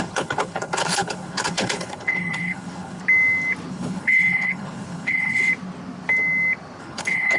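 A few clicks and knocks, then the 2008 Honda Odyssey's turn-signal indicator sounding at its normal rate, about once a second: each flash is a click, a short beep and a click. The steady rate, no longer the rapid hyper-flash, shows the circuit working again now that the lost ground connection is repaired.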